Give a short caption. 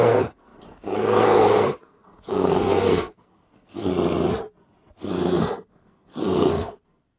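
Grizzly bear roaring.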